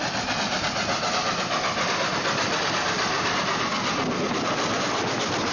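LNER A4 Pacific steam locomotive No. 4464 passing close by under steam: a fast, even beat of exhaust from its three cylinders mixed with the clatter of its wheels on the rails, the sound holding steady as it goes by.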